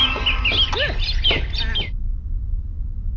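Birds chirping in quick wavering calls, with a chicken clucking among them; the sound cuts off abruptly about one and a half seconds in, leaving only a faint low hum.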